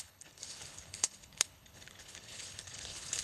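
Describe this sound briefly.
Wood fibres in the hinge of a poplar's felling cut cracking and popping as the hinge bends under the tree's lean.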